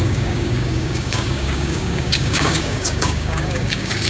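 Badminton rally: sharp pops of rackets striking a shuttlecock, about one a second, over a steady low rumble of street traffic.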